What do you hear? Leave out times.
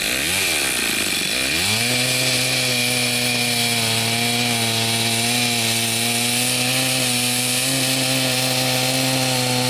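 STIHL MS 260 two-stroke chainsaw running and cutting through a log.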